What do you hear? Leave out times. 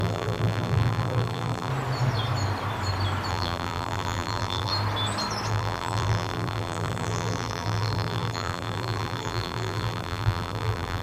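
Birds chirping and calling.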